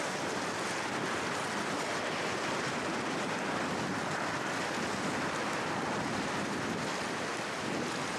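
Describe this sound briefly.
Steady rushing of wind and small waves on the water, an even noise with no engine tone or horn standing out.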